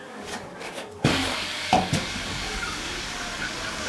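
A steady hiss starts suddenly about a second in and keeps on, with a single knock shortly after.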